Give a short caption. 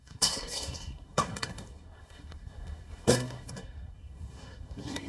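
Household pots and dishes clinking and knocking together as they are handled and set down, with a few sharp knocks.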